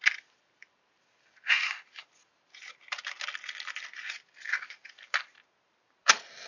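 Cardboard matchbox handled: clicks and scratchy rustling as the tray is slid open and a wooden match is taken out, then a single sharp scrape as the match is struck on the side of the box and catches.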